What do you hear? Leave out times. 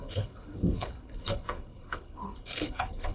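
Irregular sharp clicks and taps, a few of them louder, of doves pecking scattered seeds on a hard ledge.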